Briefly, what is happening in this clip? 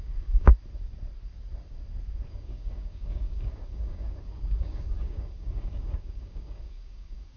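Wind rumbling on an action camera's microphone during a climb up steel cables on bare granite.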